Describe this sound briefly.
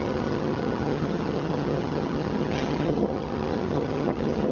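Wind buffeting the microphone in uneven gusts over the steady hum of cruise ship machinery, which holds a constant tone throughout.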